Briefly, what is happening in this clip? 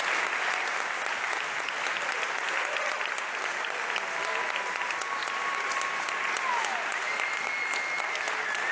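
An audience applauding a live percussion ensemble at the close of a piece, with dense clapping and a few cheers rising over it.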